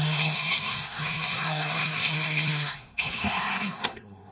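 Battery-powered toy Thomas the Tank Engine's small motor and plastic gears whirring steadily, then stopping about two and a half seconds in. A few sharp clicks follow as a hand handles a toy train.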